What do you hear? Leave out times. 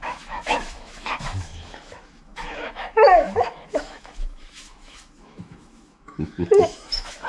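Saint Bernard puppy making drawn-out whining calls at intervals.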